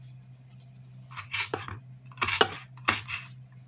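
Kitchen knife slicing green chillies on a wooden cutting board: about five crisp cuts, the blade knocking the board with each stroke, starting about one and a half seconds in.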